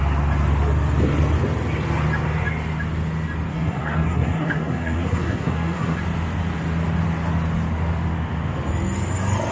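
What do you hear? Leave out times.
Tour bus engine running with a steady low drone, heard from on board.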